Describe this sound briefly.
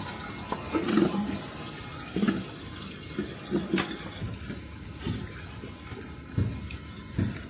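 Running water in a steady wash.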